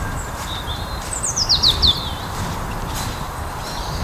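A small bird chirping: a quick run of about five high notes, each falling in pitch, a little over a second in, with a few single chirps before it, over a low steady rumble.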